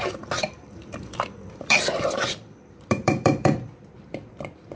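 Metal spoon stirring thick dal in a pressure cooker, scraping and clinking against the pot: a scrape about two seconds in, a quick run of clinks a second later, then lighter scattered taps.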